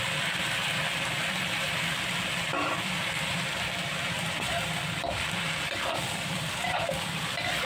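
Ground pork and diced tofu sizzling in a hot pan, stirred with a metal spatula. The spatula scrapes and clicks against the pan several times from about two and a half seconds in.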